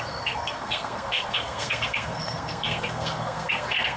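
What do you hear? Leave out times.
A flock of red-winged blackbirds calling.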